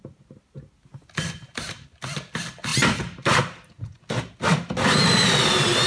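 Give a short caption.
Cordless drill driving a bi-metal hole saw through the plastic wall of an ammo crate. Short stuttering bursts and knocks come as the saw starts to bite.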